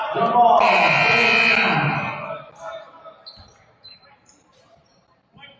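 A basketball scoreboard horn sounds for about a second, loud in the gym, over voices. After it, a basketball bounces a few times.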